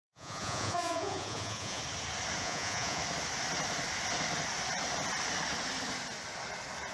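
Chiltern Class 68 diesel locomotive and its coaches running through a station at speed: a short horn blast about half a second in, then the steady noise of engine and wheels on rail as the train passes, easing off near the end as it draws away.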